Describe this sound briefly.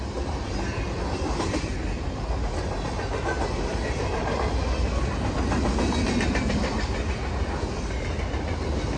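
Freight cars of a passing freight train rolling by close at hand.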